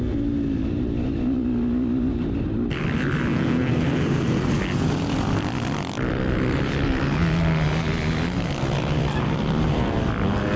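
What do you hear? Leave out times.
Dirt bike engines revving and running, their pitch rising and falling.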